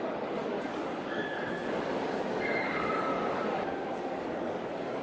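A dog whining and yipping in a few short, high, steady notes over continuous crowd chatter.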